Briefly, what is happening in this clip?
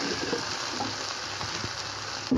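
Pot of beans boiling over a wood fire.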